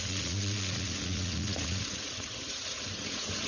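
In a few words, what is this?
frying onions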